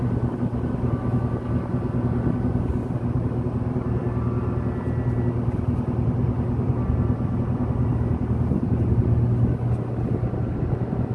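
Steady low droning hum of a cargo ship's machinery, with faint higher tones drifting in and out in the first few seconds.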